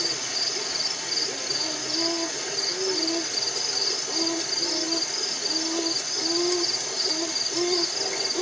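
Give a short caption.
American beavers vocalising.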